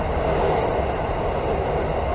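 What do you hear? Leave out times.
Steady running noise of a local passenger train, heard from inside the carriage as it travels through a tunnel.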